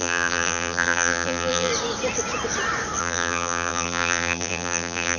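Wild birds calling and chirping over one another, many short whistled and slurred notes. A high pip repeats evenly about twice a second.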